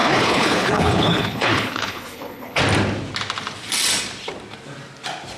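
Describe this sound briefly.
A door being opened and shut with a slam, among a few knocks and thuds.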